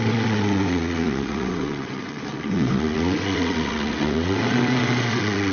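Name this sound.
car engine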